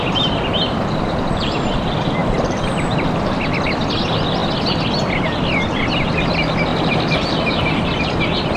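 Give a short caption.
Several birds chirping and trilling over a steady rush of flowing river water.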